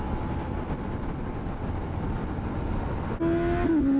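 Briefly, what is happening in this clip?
Motorcycle riding with wind and road rumble.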